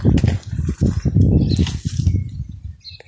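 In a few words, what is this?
microphone noise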